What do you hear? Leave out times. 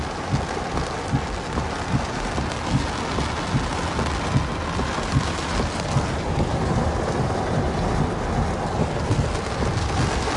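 Torrential rain pouring onto a flooded street: a steady hiss of heavy rainfall, with many small knocks of drops landing close by.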